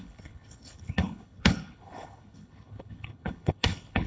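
Chalk writing on a blackboard: a string of sharp, irregular taps as the chalk strikes the board, with faint scratching between them.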